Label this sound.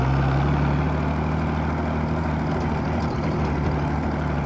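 tractor engine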